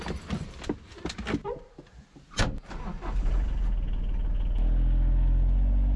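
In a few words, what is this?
utility vehicle engine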